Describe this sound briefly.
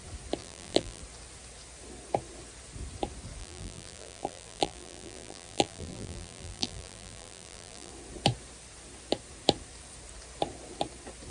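An Apple Pencil's hard tip tapping and clicking on an iPad's glass screen in irregular, sharp clicks while painting.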